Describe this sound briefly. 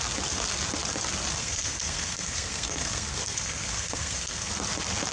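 Light rain.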